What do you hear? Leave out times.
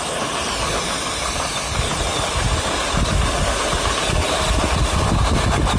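Ride-on live-steam model of a K-28 narrow-gauge locomotive running: a steady steam hiss over an uneven low rumble.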